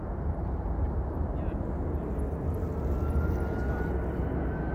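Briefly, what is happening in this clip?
McDonnell Douglas MD-11 trijet on its takeoff roll, its engines at takeoff power: a steady jet rumble that grows steadily louder.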